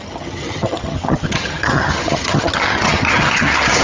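An audience starts to applaud after a talk: a few scattered claps, then fuller clapping about one and a half seconds in. The applause is faint and steady.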